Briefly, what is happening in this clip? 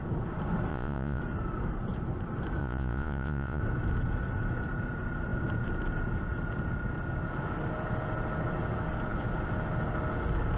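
Semi truck cruising at highway speed, heard from inside the cab: a steady engine drone and road noise, with a faint, steady high whine running through it.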